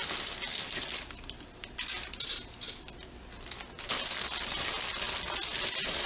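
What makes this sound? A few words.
plastic bag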